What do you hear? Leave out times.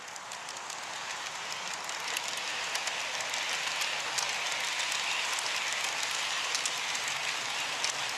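HO-scale model trains running on sectional track, wheels rolling along the rails.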